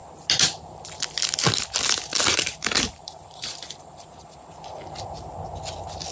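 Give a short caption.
Slime squeezed out of a plastic piping bag and worked by hand: bursts of crinkling plastic and crackly, sticky squishing, several times with quiet stretches between.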